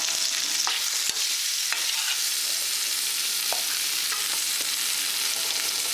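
Chicken strips sizzling steadily in hot oil in a frying pan, with a few light clicks as a spoon scoops the pieces out.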